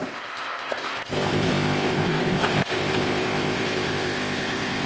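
Jeep Wrangler engine idling steadily, coming in about a second in.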